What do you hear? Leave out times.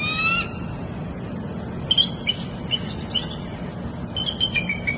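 Bald eagles calling: bursts of high, thin piping and chattering notes, each burst a quick series falling in pitch, repeated with short pauses between.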